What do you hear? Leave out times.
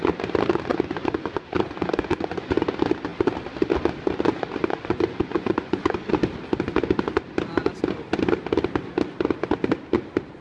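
Fireworks display.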